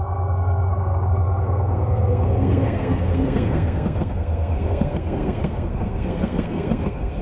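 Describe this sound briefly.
Metre-gauge GT18LA-2 diesel-electric locomotive and its passenger coaches passing directly over the camera between the rails.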